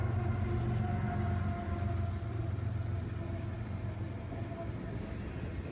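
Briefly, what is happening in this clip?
Air horn of a CN freight train led by GE ET44AC locomotive 3108, sounding for a grade crossing.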